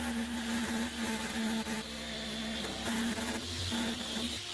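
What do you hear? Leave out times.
Handheld orbital sander running steadily as it sands paint off an aluminium body panel: a continuous buzzing hum with the hiss of the pad on the surface, rising and falling slightly as it is worked across the panel.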